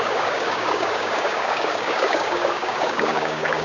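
Rushing river water picked up by a GoPro action camera on a flotation device: a steady, dense rush of moving water.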